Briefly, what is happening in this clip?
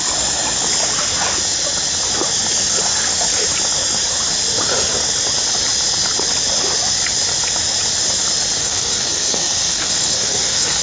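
Outdoor ambience by a small forest stream: a steady high hiss with water trickling.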